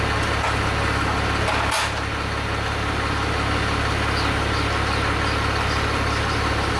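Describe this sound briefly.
Steady low machine hum, like an idling engine.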